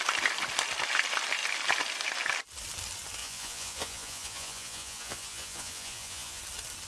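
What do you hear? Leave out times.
Hot oil frying hard in a wok, with dense crackling and popping.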